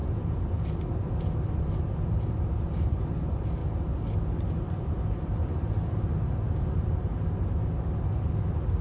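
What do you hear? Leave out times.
Steady low road and engine rumble inside a moving car's cabin.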